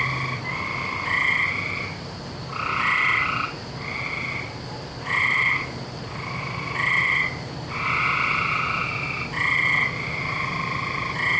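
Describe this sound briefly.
A chorus of frogs calling at night.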